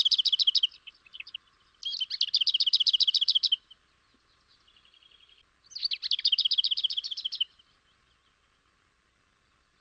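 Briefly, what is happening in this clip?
Lesser whitethroat singing.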